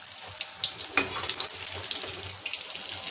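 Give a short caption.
Noodle pakoras sizzling and crackling in hot oil in a metal kadai. A metal spatula and a wire skimmer scrape and clink against the pan as the pakoras are lifted out.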